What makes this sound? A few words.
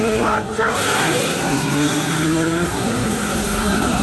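car engine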